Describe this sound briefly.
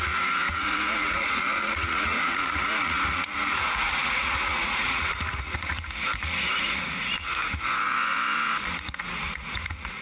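Suzuki 250 motocross bike's engine revving hard and falling back again and again as it is ridden around a dirt track, the pitch climbing through each gear and dropping off into the corners. A few sharp knocks come through.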